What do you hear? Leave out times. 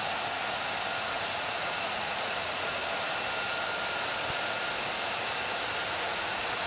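F-35B jet engine running with a steady high whine over a hiss and little low rumble.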